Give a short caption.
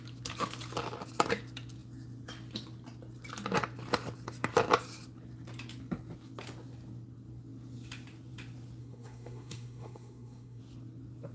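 A cardboard 2020 Select football hanger box of trading cards being handled and torn open.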